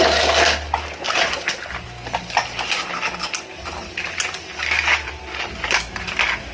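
A plastic toy crane truck being handled, its boom and plastic parts giving scattered clicks, knocks and rattles, loudest in the first second, over a low hum.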